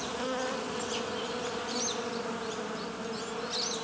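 Bees buzzing in a steady drone, with faint short high chirps over it.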